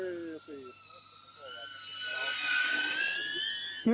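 DJI Avata FPV drone's ducted propellers whining, rising in pitch and getting louder as it throttles up about two seconds in, then easing off near the end.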